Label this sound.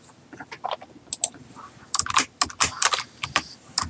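computer keyboard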